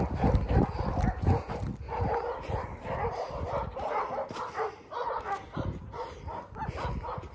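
Dogs barking in a rapid, continuing string of barks at a bear.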